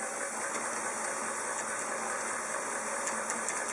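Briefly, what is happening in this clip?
Screw and PE/PC washer assembly machine running.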